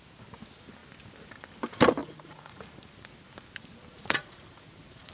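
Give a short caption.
Raw beef ribs being put one by one into a large metal basin: a few dull knocks against the metal.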